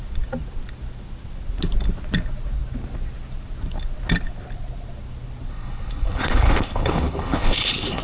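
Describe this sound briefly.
Close handling sounds of fishing tackle: rustling from hands and sleeves, with scattered sharp clicks as a fly is tied on and its barb crushed flat with small pliers.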